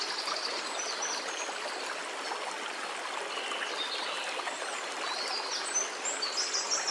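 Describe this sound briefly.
Stream flowing steadily, with birds chirping in short bursts now and then.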